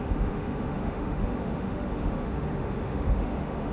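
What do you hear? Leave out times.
Steady hum and rushing noise of aquarium equipment, with pumps and circulating water and faint steady tones underneath.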